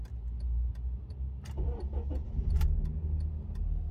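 Honda Civic's 1.8-litre R18 four-cylinder engine starting at the very beginning and then idling steadily, restarted after the car went into limp mode with a flashing check engine light. A regular light ticking runs over the idle.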